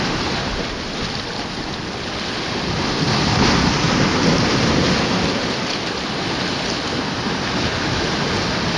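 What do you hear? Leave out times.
Sea waves washing against a rocky shore.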